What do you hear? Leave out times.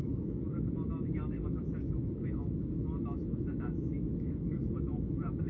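Steady cabin noise of a Boeing 737 airliner in flight: a constant low rumble of the engines and rushing air heard from inside the cabin, with faint passenger chatter underneath.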